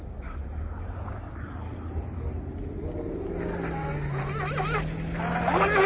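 Pro Boat Miss Geico 17 RC catamaran with a Traxxas 380 brushless motor running at speed on the water, heard faintly from the shore over a steady low rumble.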